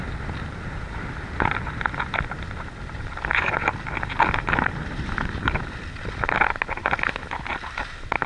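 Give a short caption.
Skis sliding and scraping over packed, tracked snow with wind rushing over the moving microphone, with scattered sharp clicks and scrapes.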